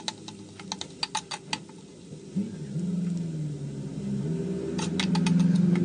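Metal spatula scraping and clicking against a metal wok as minced garlic is stirred in hot oil, in quick runs of strikes at the start and again near the end. Under it runs a low motor-like drone that rises about two and a half seconds in and is loudest shortly before the end, then eases off.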